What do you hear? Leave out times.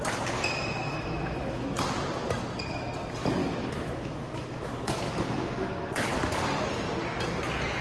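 Badminton rally.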